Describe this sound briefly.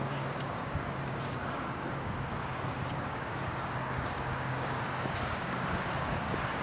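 A steady high-pitched insect chorus trilling over the even hum of distant road traffic.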